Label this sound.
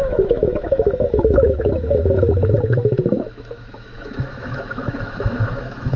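water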